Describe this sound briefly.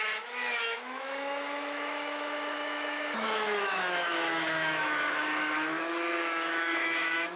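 Jointer-planer's electric motor and cutterhead running while a walnut log section is pushed across the knives.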